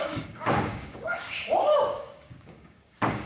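A body slamming against a pair of double doors several times in a scuffle, with a shout or grunt about halfway through.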